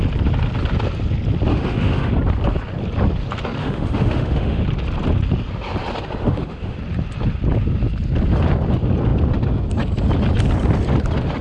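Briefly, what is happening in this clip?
Wind buffeting the camera microphone while a mountain bike descends a rocky dirt trail, its tyres crunching and its frame and parts rattling with many small knocks over the stones.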